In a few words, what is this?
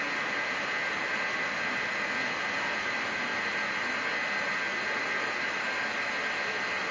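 ambient noise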